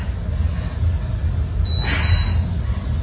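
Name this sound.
breathing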